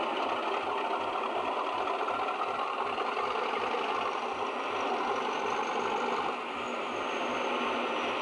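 English Electric V16 diesel engine of a British Rail Class 50 locomotive running steadily as the locomotive passes close by, dipping briefly in level about six seconds in.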